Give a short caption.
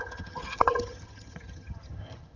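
Wooden kyykkä throwing batons landing on the hard court and knocking wooden pins: sharp wooden clacks and clatter in several bursts.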